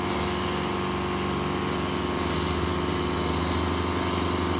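Two tractors' diesel engines running steadily with their engine notes held even, as they stand chained back to back for a tug-of-war pull.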